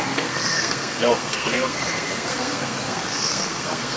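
A flying insect buzzing close by, its pitch wavering, loudest a little over a second in. Short high chirps sound twice over a steady outdoor background.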